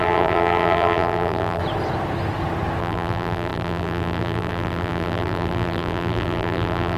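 Approaching Norfolk Southern freight locomotive sounding its air horn: one chord of several notes lasting about a second. After it comes the low, steady rumble of the oncoming intermodal train, with a single steady tone held over it.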